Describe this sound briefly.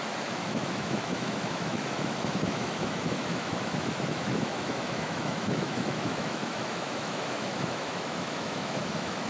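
Turkey River whitewater rushing steadily through rock arch rapids, running high and fast after heavy rain.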